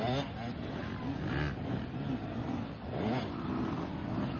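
Several off-road dirt bikes revving as they ride the course obstacles. Their engine pitch rises and falls in repeated surges, about three times.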